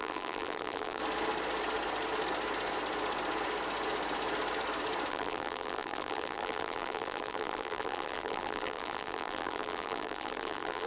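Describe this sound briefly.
Home-movie film projector running steadily, its mechanism the only sound.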